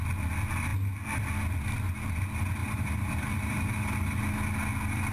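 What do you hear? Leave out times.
Race car engine heard from inside the cabin, running at high revs under full throttle and holding a steady note for long stretches.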